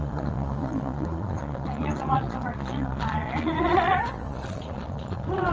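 A mustang whinnies with a quavering call about three seconds in, and again near the end, over hoofbeats on dirt.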